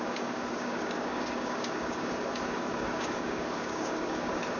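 A schooner's engine running steadily as the boat motors, a low even drone, with a few faint ticks over it.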